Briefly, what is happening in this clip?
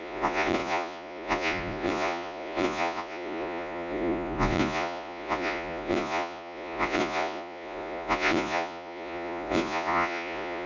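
Ghengis Fireworks Category 4 firework cake firing.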